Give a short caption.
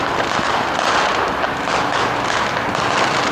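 Aerial fireworks display: shells launching and bursting in quick succession, sharp bangs and crackling overlapping one another.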